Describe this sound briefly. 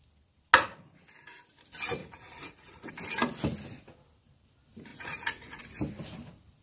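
Metal tools clinking and scraping on an aluminium outboard gearcase as a pry bar works the old water pump impeller and plate up off the driveshaft.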